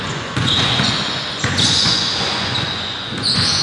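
Indoor basketball game on a gym court: a ball bouncing and sneakers squeaking in several high, drawn-out squeals as players cut and stop, with scattered voices in the large, echoing hall.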